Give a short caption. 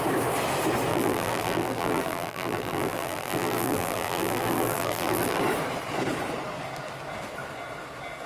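An E257-series electric limited express passes close by at speed, its wheels clacking over the rail joints.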